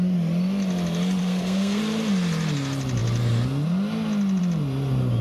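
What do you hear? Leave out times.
Engines of off-road trial 4x4s revving hard, their pitch rising and falling repeatedly as they claw up a steep muddy slope.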